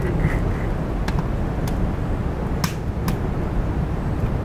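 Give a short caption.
Irregular light knocks, taps and clicks of hands handling hollow bull kelp floats and a wooden stick on split firewood, the stick being threaded through holes cut in the floats.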